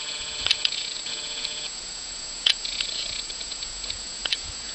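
Sharp clicks over a faint steady hiss: a quick double click about a second in, then single clicks about two seconds apart after it.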